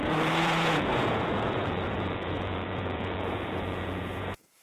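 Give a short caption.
Wind rushing over the onboard camera of an RC model plane in flight.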